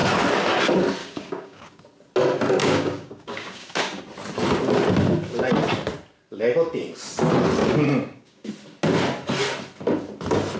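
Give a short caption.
Unpacking noise from a cardboard box: the cardboard flaps rustle and scrape, and hollow plastic massage-machine parts knock on the tabletop in irregular thunks as they are lifted out and set down.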